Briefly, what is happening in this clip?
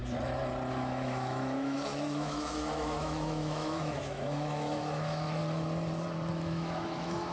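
Off-road 4x4 race car engine under hard acceleration.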